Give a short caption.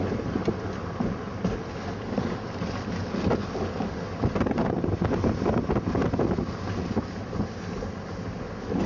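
Rumbling road and engine noise of a moving vehicle, with wind buffeting the microphone.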